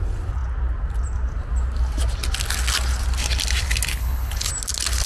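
Footsteps crunching through woodland leaf litter and twigs, with sharper snaps about three and five seconds in, over a steady low rumble on the microphone.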